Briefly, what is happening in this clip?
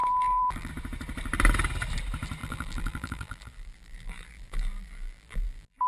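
Off-road motorcycle engine running with a rapid, even firing beat, the level rising and falling.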